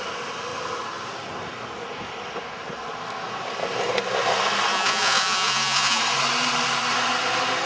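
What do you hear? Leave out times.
Longboard's large urethane wheels rolling fast over asphalt.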